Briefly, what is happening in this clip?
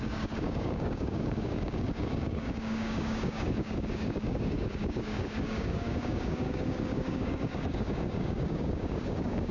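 Motorcycle engine running at road speed under heavy wind rush, its pitch rising and falling as the throttle is rolled on and off.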